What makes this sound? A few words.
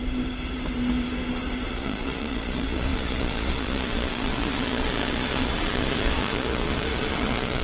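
train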